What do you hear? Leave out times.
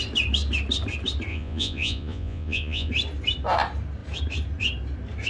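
Pet sun conure chirping: quick runs of short, high, falling chirps in several bursts.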